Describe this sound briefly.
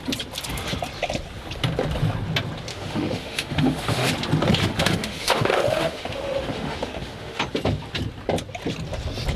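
Water sloshing and slapping against a drifting fishing boat's hull, with scattered knocks.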